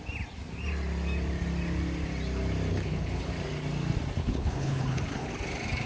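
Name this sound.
vehicle engine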